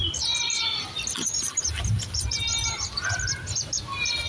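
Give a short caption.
A clutch of nestling birds chirping rapidly and without a break in high, thin cheeps.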